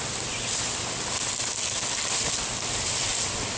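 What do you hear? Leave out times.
Rustling in leaf litter and undergrowth with scattered small cracks of twigs.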